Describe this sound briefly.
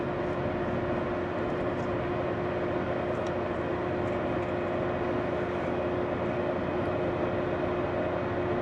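Steady hum with a hiss over it and two constant tones in it, unchanging throughout, with no clicks or shots.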